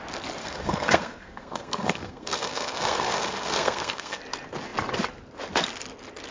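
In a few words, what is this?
plastic bag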